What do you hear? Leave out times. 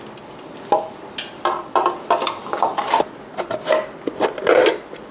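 Hands handling a perforated metal-cased power converter and fitting a 3D-printed plastic enclosure over it: a run of light plastic-and-metal clicks and knocks.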